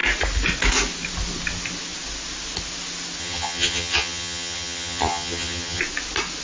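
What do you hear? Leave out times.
Computer keyboard keys and mouse buttons clicking in scattered, irregular taps, some bunched in quick runs of several strokes.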